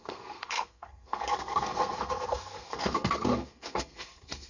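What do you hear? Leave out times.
Cardboard and plastic toy packaging being handled and opened by hand: rustling and scraping in irregular bursts.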